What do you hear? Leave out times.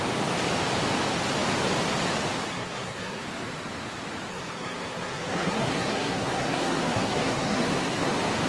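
Ocean surf: waves breaking and washing ashore in a steady rushing noise.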